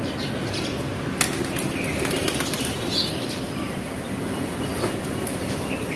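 Rock pigeons flapping their wings, faint over a steady background hiss, with one sharp tap about a second in.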